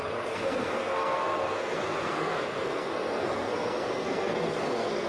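Radio-controlled model dump trucks (Komatsu HD405 replicas) driving, a steady mechanical running noise mixed with the hum of the hall, with a brief faint whine about a second in.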